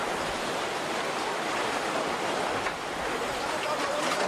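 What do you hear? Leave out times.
Rough, churning inlet water: a loud, steady rushing of waves and current.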